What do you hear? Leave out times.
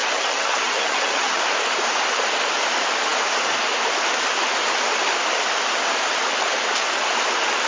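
Shallow forest stream pouring over a low rock cascade.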